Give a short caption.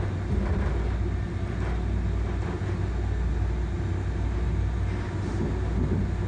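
Inside an MBTA Green Line light rail car running along the track: a steady low rumble of wheels on rail and running gear, with occasional light clicks and rattles.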